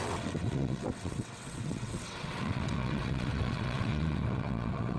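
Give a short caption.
Cummins 8.3-litre six-cylinder turbo diesel in a 1995 Ford L8000 dump truck, running.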